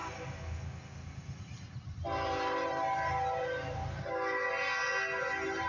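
Locomotive air horn sounding a chord in separate blasts for a grade crossing. One blast ends just after the start, a second begins about two seconds in, and a third follows right after it near the middle and carries on.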